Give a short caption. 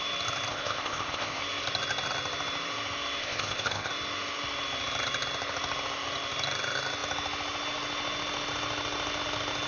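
Electric hand mixer running steadily, its beaters whipping egg whites in a glass bowl into a foamy meringue.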